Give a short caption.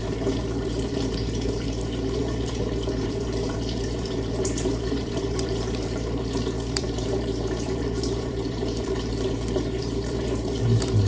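Steady rushing background noise like running water, over a low hum.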